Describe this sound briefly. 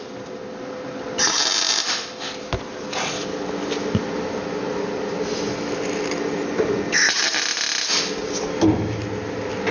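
MIG welder tack-welding steel.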